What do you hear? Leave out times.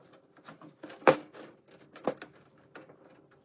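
A hamster scrabbling about its cage in paper bedding: irregular clicks and rustles.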